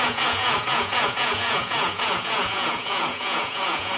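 Starter motor cranking a Renault R2087 four-cylinder engine with the ignition off, turning it over in an even rhythm of compression pulses. It is a first test to check the new 12-volt starter and build oil pressure before starting. It cranks on a weak battery.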